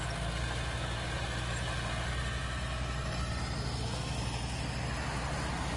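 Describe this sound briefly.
Diesel engine of a small crawler bulldozer running under load as it pushes red earth.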